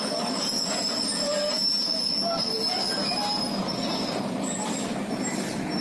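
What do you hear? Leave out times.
Diesel engines of an excavator and tractors running at a rock-loading site.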